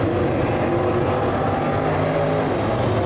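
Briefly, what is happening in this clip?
A pack of dirt late model race cars with GM 602 crate small-block V8 engines running together on the track, a loud continuous drone from several engines at once.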